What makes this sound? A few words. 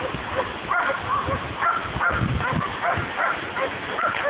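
animal chorus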